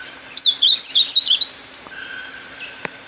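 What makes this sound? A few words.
songbird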